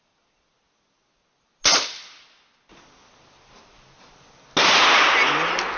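A single sharp, loud crack of an AirForce Condor .22 pre-charged pneumatic air rifle firing a heavy slug, about one and a half seconds in. About three seconds later a second loud, noisy burst starts suddenly and fades over a second or so.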